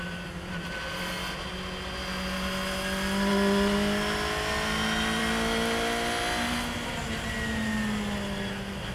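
Radical SR3 race car's motorcycle-derived four-cylinder engine at full throttle in fourth gear, its pitch rising steadily as the revs climb from about 5,300 to 6,500 rpm, heard from the open cockpit with wind rush.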